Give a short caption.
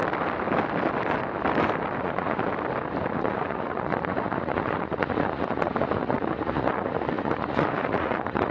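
Steady rush of wind buffeting a handlebar-mounted Garmin VIRB action camera's microphone on a bicycle riding at about 40 km/h.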